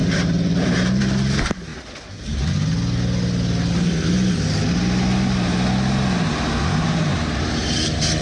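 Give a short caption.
Demolition derby car's engine revving hard, heard from inside the cab, its pitch climbing and falling over and over as the throttle is opened and backed off.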